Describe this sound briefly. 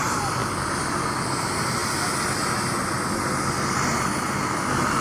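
Helicopter running on the ground with its rotor turning.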